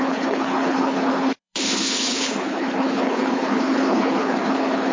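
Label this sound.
spray gun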